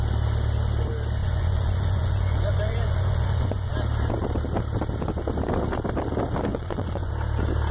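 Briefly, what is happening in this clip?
Piston engine of a single-engine high-wing light aircraft running steadily at low power while taxiing, heard inside the cabin as a steady low drone.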